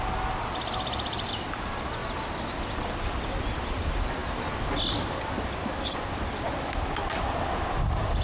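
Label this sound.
birds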